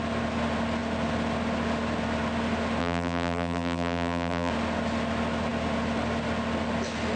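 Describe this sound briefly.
1989 Finn-Power TP 3015 CNC turret punch running under power: a steady machine hum with a constant whine and no punching strokes.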